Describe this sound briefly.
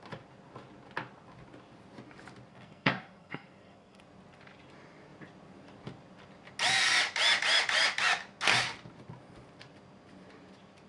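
Small kit parts and screws clicking as they are handled.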